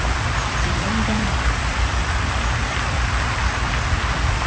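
Steady outdoor background hiss with a low, uneven rumble, and a brief murmur of a voice about a second in.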